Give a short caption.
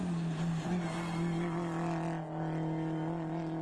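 Hillclimb race car engine at high revs, its pitch falling and rising several times through gear changes and lifts, with brief dips in sound between.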